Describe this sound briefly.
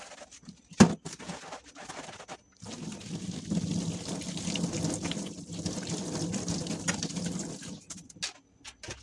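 Kitchen tap running into a sink in two long stretches while air fryer baskets are washed with a soapy sponge, with two sharp knocks of the parts against the sink.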